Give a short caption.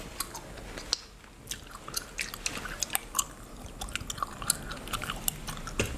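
Bubblegum being chewed and cracked close to the microphone: frequent sharp, irregular snaps over wet chewing.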